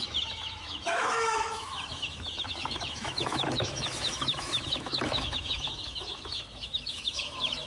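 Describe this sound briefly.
A box full of newly hatched black-legged chicken chicks peeping continuously in a dense, high chorus.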